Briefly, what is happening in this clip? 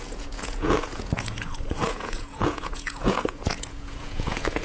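Matcha-dusted shaved ice being chewed.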